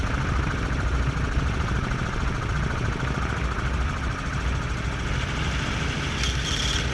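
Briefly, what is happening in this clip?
Helicopter engine and rotor running steadily in flight, heard from inside the open-door cabin.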